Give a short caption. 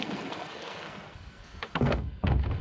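A canoe being paddled: a steady rush of water and wind, swelling with a stroke.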